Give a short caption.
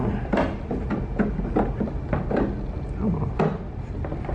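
Hard plastic clicks and knocks from a car tail light housing and its bulb sockets being handled, with a socket being slid and locked into the housing. The knocks are irregular, several of them sharp.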